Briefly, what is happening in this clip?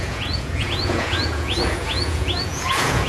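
A small bird chirping over and over, a quick, steady series of short high chirps that carries through most of the stretch.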